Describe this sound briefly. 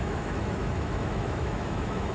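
Steady, deep rushing cruise noise on the flight deck of an Airbus A350 at altitude: airflow over the airliner and its engines heard from inside the cockpit, unchanging throughout.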